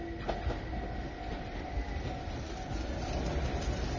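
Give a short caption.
Keihan 600 series electric train pulling into the station, growing louder as it approaches, with wheels clicking over the rail joints.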